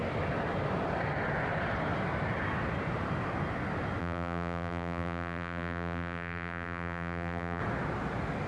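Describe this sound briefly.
Jet airliner's engines on final approach: a steady rush of engine noise that cuts in abruptly and swells and eases a few times as the aircraft comes closer.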